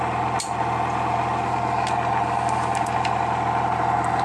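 Bedini SSG pulse motor running steadily, a continuous hum and buzz from its spinning rotor and pulsed coils, with a few light clicks over it.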